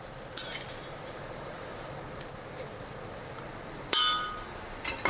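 A metal spoon clinks and taps against stainless steel kitchenware while liquid-nitrogen-frozen raspberries are spooned into a small steel container, with a few sharp clicks. About four seconds in there is a ringing metallic clang, and another hard knock at the very end.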